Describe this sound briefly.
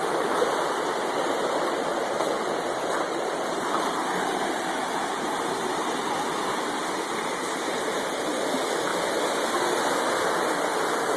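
A creek swollen by heavy rains, running high and fast: steady rushing of floodwater.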